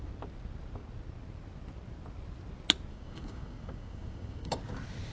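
Light clicks and taps from handling clear plastic brake-bleed tubing and a hand cutter. About two and a half seconds in comes one sharp snap, by far the loudest sound, as the cutter trims the tube to length.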